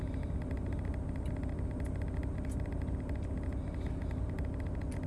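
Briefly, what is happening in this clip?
Steady low rumble of a truck engine idling, heard from inside the cab.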